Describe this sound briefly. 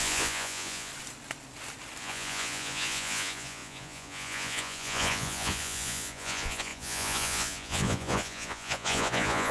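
Tall grass and leaves rustling and brushing against the camera as someone pushes through dense vegetation on foot, in irregular swishes and crackles.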